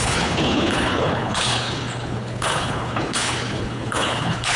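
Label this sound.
table tennis ball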